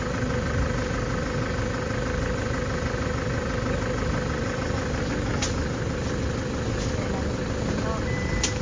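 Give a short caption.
Off-road safari vehicle's engine idling steadily.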